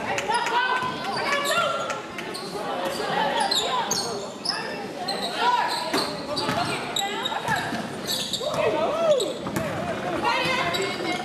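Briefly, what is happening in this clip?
A basketball being dribbled and bounced on a hardwood gym floor, repeated thuds under continual shouting and chatter from players and spectators, all echoing in a large gymnasium.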